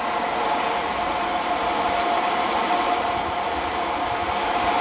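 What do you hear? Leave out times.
Ocean drum, a frame drum with loose beads inside, tilted slowly so the beads roll across the drumhead.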